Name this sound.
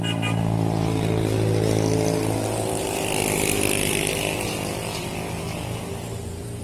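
truck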